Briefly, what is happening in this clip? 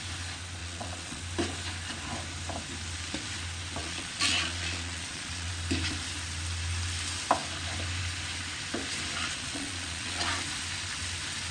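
Diced turnip and potato frying in a pan, sizzling steadily while a wooden spatula stirs them, with scattered scrapes and knocks of the spatula against the pan.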